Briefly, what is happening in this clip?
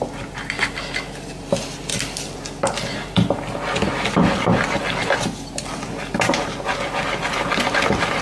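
Wooden spoon stirring thick pancake batter in a glass bowl, beating out lumps: soft wet scraping with irregular knocks of the spoon against the glass.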